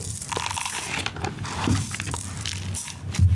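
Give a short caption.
Kitchen objects being handled: irregular crunching, scraping and crinkling noises with sharp clicks, over a low steady hum.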